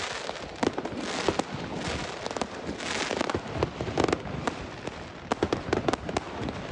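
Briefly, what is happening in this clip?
A consumer fireworks battery (cake) firing a rapid, unbroken string of shots that burst into crackling stars. Dense pops and bangs come with stretches of hissing crackle.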